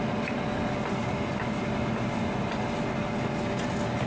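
Steady mechanical hum, with about five light clicks of a wooden spatula against a nonstick frying pan as it pushes scrambled eggs around.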